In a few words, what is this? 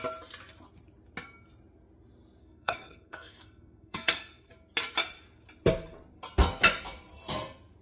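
spoon and pot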